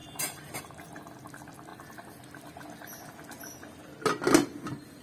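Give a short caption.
Metal ladle clinking against an aluminium pressure cooker in a few short knocks.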